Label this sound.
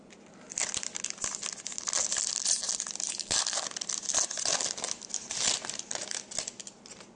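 foil wrapper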